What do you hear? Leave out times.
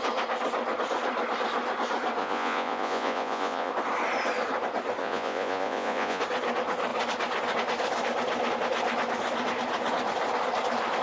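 Narrow-gauge steam locomotive working hard with a train, its exhaust chuffing in a fast, steady beat, growing louder as it approaches.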